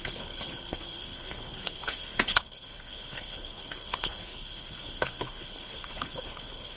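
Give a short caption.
A steady, high insect trill runs throughout, with scattered sharp clicks and cracks from cassava stems being pulled and handled.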